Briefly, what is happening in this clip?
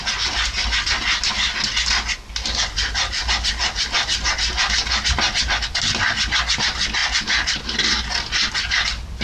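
The small plastic spoon of a Popin' Cookin' cake kit stirring cake-mix powder and water in the kit's plastic tray: quick, rhythmic scraping strokes.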